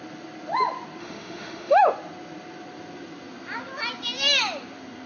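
Short, high-pitched wordless voice cries of excitement: one about half a second in, a louder rising-and-falling one about one and a half seconds in, and a quick falling run of several near the end.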